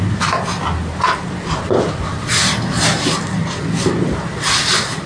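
A few light clicks of a spoon against a steel bowl, then soft rustling and rubbing of hands mixing dry flour and powder in the bowl.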